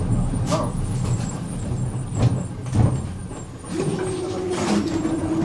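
Tram running, heard from inside the car: a low steady rumble with a few sharp knocks, then a steady hum from about three and a half seconds in.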